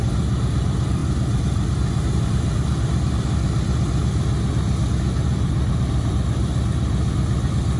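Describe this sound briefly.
Boeing B-17G Flying Fortress's Wright R-1820 Cyclone nine-cylinder radial engines idling steadily with the propellers turning, a loud, even low drone.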